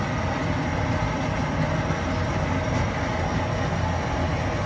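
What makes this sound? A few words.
spatula in wok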